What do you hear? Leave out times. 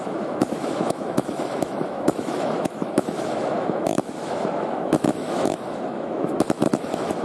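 Loud, dense crackling and popping made of many rapid clicks.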